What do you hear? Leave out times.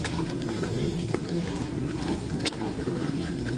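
Kayak paddling: the paddle dipping and knocking, water splashing and dripping off the blades, over a steady low hum.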